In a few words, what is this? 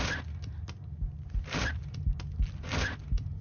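wax strip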